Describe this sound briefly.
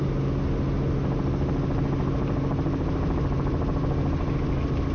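Helicopter in flight.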